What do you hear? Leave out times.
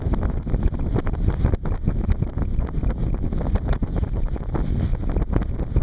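Wind buffeting the microphone: a loud, irregular low rumble, from a north wind of about 10 to 15 mph.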